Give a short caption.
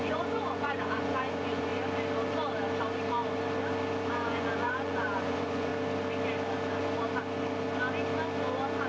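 A DUKW amphibious vehicle's engine running steadily while the vehicle cruises afloat: a constant, even drone with a strong hum.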